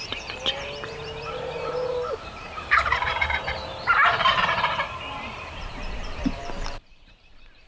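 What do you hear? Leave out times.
Wild turkeys gobbling again and again, several rattling gobbles close together, with songbirds calling above them over a steady low hum.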